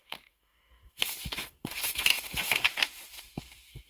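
Cardboard packaging insert being handled: a couple of light clicks, then about two seconds of rustling and crinkling in the middle.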